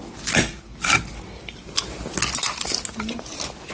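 Close-up sounds of salad being eaten: a few sharp crunches and clicks of bites into fresh greens.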